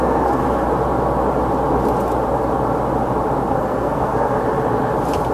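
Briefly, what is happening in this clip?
Steady road and tyre noise with a low engine drone, heard from inside a car's cabin while driving along a paved highway.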